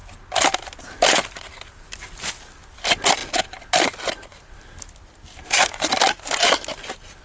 Using a shovel to dig a hole in very dry dirt. Recorded with a Zoom H5.
arid, dig, digging, dirt, dry, earth, field-recording, ground, hole, scraping, shovel, spade